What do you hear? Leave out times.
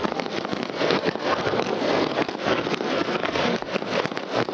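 Fireworks display: a continuous, dense barrage of bangs and crackling from aerial shells bursting overhead, with no let-up.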